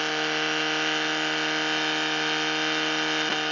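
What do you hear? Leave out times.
Portable fire pump's engine running hard and steady while it pumps water out to the hose lines.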